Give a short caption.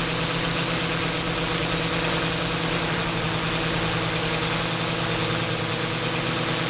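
Steady hum of an XAircraft 650 Pro multirotor's electric motors and propellers, picked up by the camera on the airframe in flight.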